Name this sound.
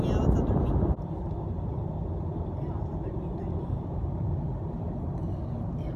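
car interior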